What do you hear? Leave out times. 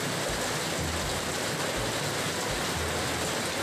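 Heavy rain falling steadily onto a flooded yard and pooled water, an even hiss throughout.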